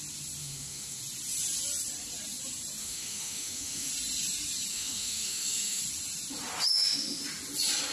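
Steady hiss and low hum from a running 1500 W fiber laser welding-cleaning-cutting machine, broken by a sudden loud burst with a brief high tone about six and a half seconds in and a second burst about a second later.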